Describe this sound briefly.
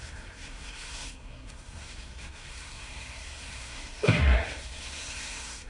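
Paintbrush bristles dragging deck paint along wood boards while cutting in against the house siding, a soft steady rubbing. Three brief louder thumps break in.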